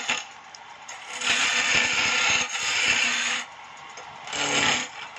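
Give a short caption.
Wood lathe spinning a square wooden cot-leg blank while a hand-held chisel cuts it round.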